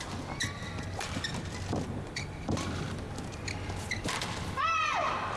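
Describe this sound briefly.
Badminton rally.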